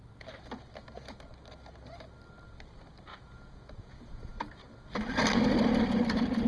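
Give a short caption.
Small two-stroke outboard motor starting: a few faint clicks of handling the controls.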